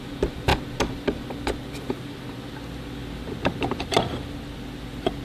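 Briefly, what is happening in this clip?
Aluminium bracket pieces handled and set against each other on a wooden workbench: a scattered series of light clicks and knocks.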